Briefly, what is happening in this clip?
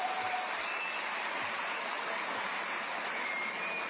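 Large audience applauding steadily.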